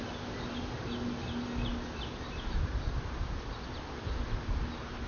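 Wind buffeting the microphone in uneven low gusts, with many faint, quick bird chirps and a faint low hum that comes and goes.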